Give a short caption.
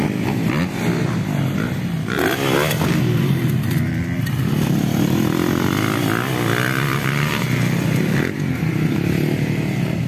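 Motocross dirt bike engines revving up and down as they race around the track, the pitch rising and falling without a break.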